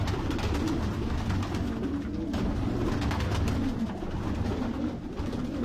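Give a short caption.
Many domestic pigeons cooing together, overlapping calls filling the loft, with brief wing flutters now and then.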